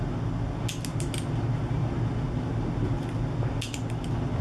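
Tombow Reporter 4 compact four-colour ballpoint pen clicking as its ink colours are selected: a quick run of sharp clicks about a second in and another short run near the end.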